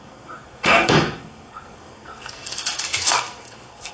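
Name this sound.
longbow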